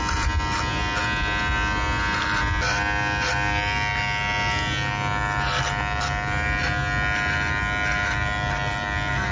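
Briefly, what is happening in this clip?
Cordless electric pet hair clippers running with a steady buzz while trimming a dog's coat, with a few short knocks as the clipper is handled.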